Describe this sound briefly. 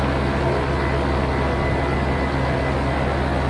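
Vittorazi Atom 80 single-cylinder two-stroke paramotor engine driving its propeller in cruising flight: a steady drone that holds its pitch throughout, growing a little stronger past the midpoint.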